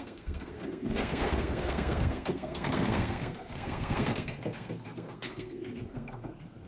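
Racing pigeons cooing in a loft, low repeated coos, with scattered clicks and rustles.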